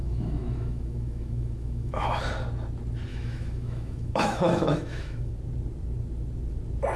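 A man gasping in pain three times, the loudest gasp about halfway through turning into a voiced groan, as deep pressure is worked into a tight muscle knot under his arm. A steady low hum runs underneath.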